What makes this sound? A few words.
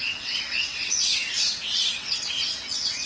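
bird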